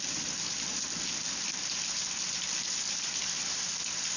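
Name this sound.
rain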